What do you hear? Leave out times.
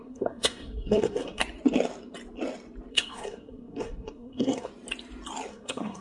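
A person chewing food close to the microphone: scattered soft crunches, mouth clicks and smacks.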